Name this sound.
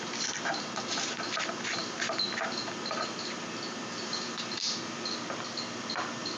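bottle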